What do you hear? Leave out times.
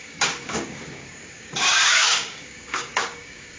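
A hand tool rasping over wall filler in short, irregular strokes.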